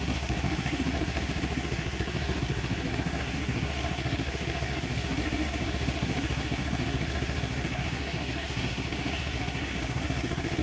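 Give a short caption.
Kawasaki Ninja 250 Fi's parallel-twin engine idling steadily at an even pitch, running smoothly.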